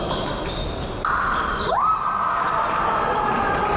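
Electric épée scoring apparatus sounding a steady tone a little over a second in as a touch lands, with a second tone sliding up to join it shortly after and both holding. Before it, fencing shoes squeak and tap on the piste.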